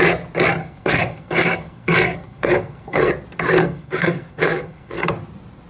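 Threaded stainless-steel lid of a critical point dryer's pressure chamber being unscrewed by hand, metal threads rasping in about a dozen strokes, roughly two a second. The strokes stop about five seconds in, and a single knock follows about a second later.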